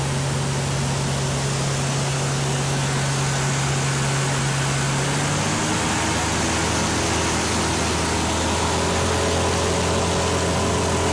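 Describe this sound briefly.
Light aircraft's piston engine and propeller, heard inside the cabin: a loud, steady drone over a wash of rushing air.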